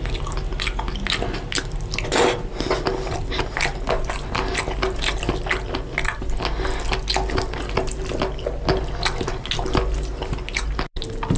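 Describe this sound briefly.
Close-miked wet squelching and rapid clicking of fingers mixing basmati rice into oily mutton curry on a steel plate, with chewing sounds.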